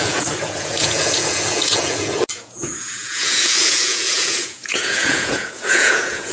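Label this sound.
running water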